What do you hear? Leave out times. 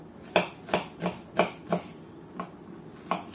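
Kitchen knife slicing juicy onion on a wooden cutting board: about nine sharp knocks of the blade striking the board, irregularly spaced.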